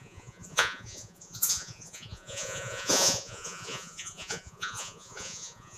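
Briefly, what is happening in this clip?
Wet mouth sounds of people eating rice and chicken curry by hand: lip smacks and chewing.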